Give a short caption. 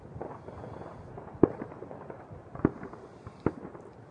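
Fireworks going off.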